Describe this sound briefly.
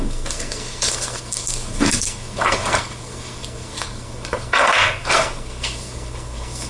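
Trading cards being handled at a table: scattered rustles, slides and taps of cards and plastic holders, with a few low thumps as things are set down.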